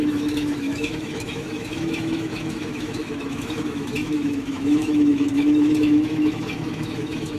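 GAZ-53 truck's V8 engine idling steadily.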